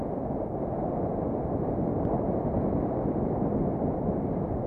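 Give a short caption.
Steady, muffled rush of wind on an action camera's microphone, mixed with the rumble of bicycle tyres rolling fast on the concrete bobsleigh track during a downhill ride.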